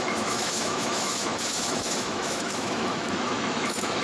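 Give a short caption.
A steady background whir.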